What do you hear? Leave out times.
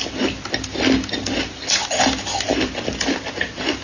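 Crunching of powdery white ice being chewed, a run of irregular crisp crunches, with a metal spoon now and then scraping and clinking against a stainless steel pot.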